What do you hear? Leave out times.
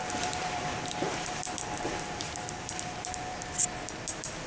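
Silica gel desiccant beads in a steel spoon popping after a few drops of water were added. The dry beads crack apart as they soak up the water.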